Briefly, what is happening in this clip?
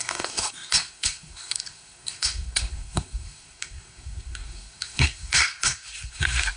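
A hand-held stone knocking green walnut husks against a flat stone slab, sharp irregular knocks with the wet husks crushing and tearing as they are peeled off the nuts.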